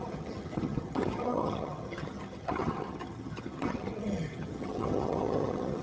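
Tennis rally: a tennis ball struck by racquets, three clear sharp pocks roughly one to one and a half seconds apart, with a soft crowd murmur building near the end.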